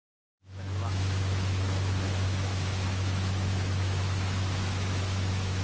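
Boat engine running steadily with a low hum, under a rush of wind and water; it cuts in suddenly just under a second in.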